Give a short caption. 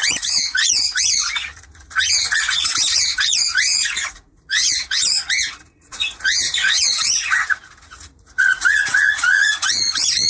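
Cockatiels chattering in breeding-call mode: a dense, loud run of quick chirps, warbles and squawks, with a few short breaks.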